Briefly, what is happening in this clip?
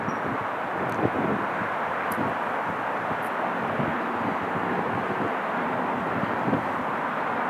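Steady rush of distant freeway traffic from the valley below.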